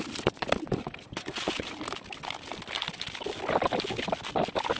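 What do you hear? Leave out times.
Packing noise.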